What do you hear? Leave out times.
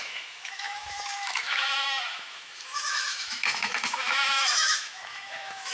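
Sheep and goats bleating, one call after another at several different pitches.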